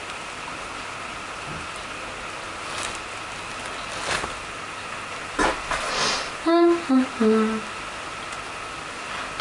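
A quiet room with a faint steady whine; about five and a half seconds in, a click and a brief hiss, then a woman hums three short notes through closed lips while a suction lip-plumper cup is sealed on her mouth.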